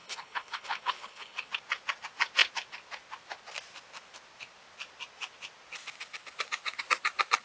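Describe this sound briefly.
Barbed felting needle stabbing wool into a foam pad.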